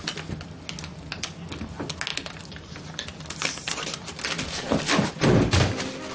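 A plastic water bottle crinkling and clicking as it is handled, in irregular small crackles, with one louder crackle about five seconds in.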